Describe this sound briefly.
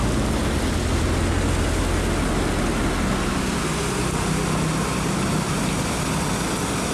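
Steady heavy rain, with the low running of truck engines as trucks drive past through floodwater on the road, swelling and fading as they pass.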